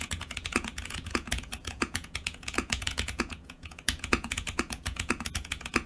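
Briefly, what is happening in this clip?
Typing on a custom E-White Prophet 60% mechanical keyboard with lubed Alpaca v2 linear switches on a polypropylene plate and Infinikey x TKC BOW keycaps. It gives a fast, steady stream of key clacks with a few short pauses.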